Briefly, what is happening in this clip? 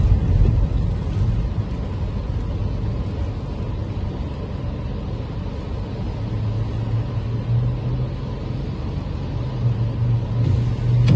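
Toyota Camry being driven on rain-wet city streets.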